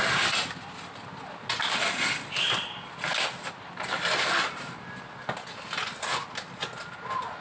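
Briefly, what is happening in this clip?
Irregular rustling, crinkling and light tapping of a foil-faced foam heat-insulation sheet being handled and pressed into place under a car bonnet.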